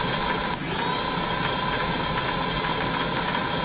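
Simulated conveyor belts running in the Factory IO factory simulator: a steady machine hum with a high steady tone and faint irregular ticks. The tone drops out briefly about a second in.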